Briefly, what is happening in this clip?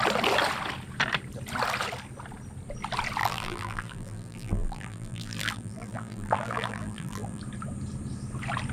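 Small boat engine running steadily at low speed, with water splashing and trickling in short bursts over it.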